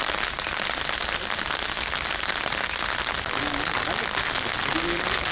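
Rain falling steadily, full of many small, sharp drop hits, with faint voices in the background about two thirds of the way through.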